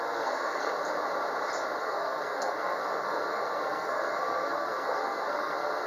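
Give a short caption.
Steady hum of a stationary JR West 213-series electric train's onboard equipment heard inside the car, with a few faint ticks now and then.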